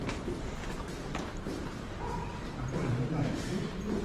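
Indistinct voices of people talking, with a few sharp footsteps of shoes on a tiled floor near the start.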